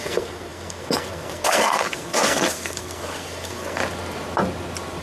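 Scattered handling noises from someone moving around and handling parts: a few light clicks and knocks, with two short scuffing bursts a little after one and two seconds in.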